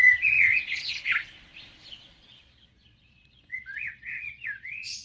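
Songbirds chirping at dawn: a quick run of whistled chirps at the start, then a series of short, repeated chirps from about four seconds in.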